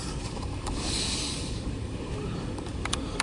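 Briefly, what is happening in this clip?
CSX intermodal freight train rolling past a grade crossing: a steady low rumble with a few sharp clicks of wheels on the rail.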